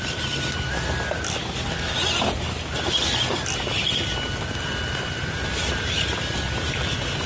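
Small electric RC 4x4 trucks (WPL C24) driving off-road: a thin motor whine that wavers slightly in pitch, with scattered crackles and clicks of the tyres and chassis over dirt and stones.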